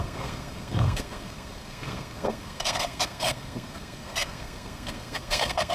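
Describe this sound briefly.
Piglets grunting and sniffing right up against the microphone.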